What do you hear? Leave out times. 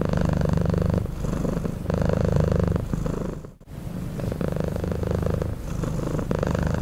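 Domestic cat purring, faint and continuous, swelling and easing with each breath in and out.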